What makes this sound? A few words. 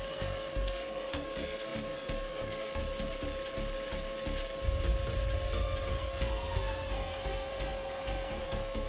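welding arc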